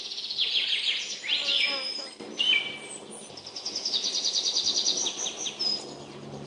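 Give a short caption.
Several birds singing together: overlapping high chirps, whistled notes and fast trills.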